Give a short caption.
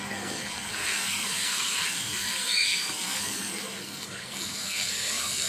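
Onions and tomatoes sizzling in hot oil in a wok, a steady hiss, while a wooden spoon stirs them through the pan.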